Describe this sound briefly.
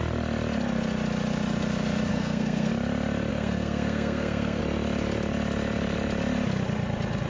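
Mini bike's small single-cylinder engine running at speed.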